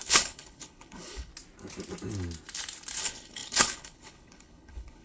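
Plastic trading-card pack wrappers crinkling and tearing as packs are ripped open, with two sharp loud rips, one about half a second in and one near four seconds.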